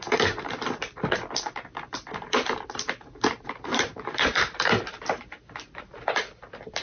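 Plastic blister packaging and small plastic accessories being handled: irregular clicks, taps and crinkles as the action figure's spare hands are worked out of the tray.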